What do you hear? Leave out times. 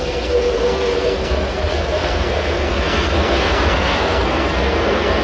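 Boeing 777 jet airliner taking off, its engines at takeoff thrust, the roar growing steadily louder as it comes closer, with an engine whine sliding slightly down in pitch as it passes.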